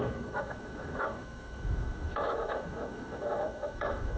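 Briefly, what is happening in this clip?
Scattered clicks and light knocks of small tools and parts being handled and set down as an AR-15 receiver is levelled in vise blocks, with some rubbing between them.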